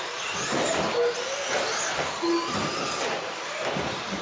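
Electric RC stadium trucks racing on an indoor carpet track: motor whine rising and falling in pitch as they accelerate and brake, with a few short beeps.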